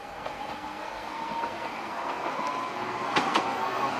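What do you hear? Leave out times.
Ichibata Electric Railway electric train passing.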